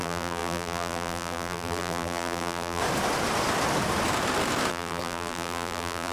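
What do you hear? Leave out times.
Rain falling on the polycarbonate panels of a greenhouse, heard from inside.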